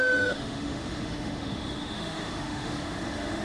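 A short, loud, steady horn-like tone right at the start, then the steady noise of vehicles driving past: a police escort pickup and a military truck in a convoy.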